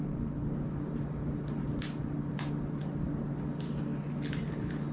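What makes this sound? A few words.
phone disassembly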